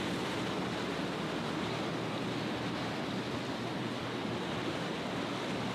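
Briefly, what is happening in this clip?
Choppy surf and breaking waves washing, with strong wind buffeting the microphone.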